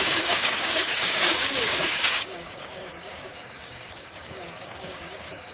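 Fish curry sizzling in a hot wok over a wood fire as it is stirred. The loud sizzle cuts off suddenly about two seconds in, leaving a much quieter hiss.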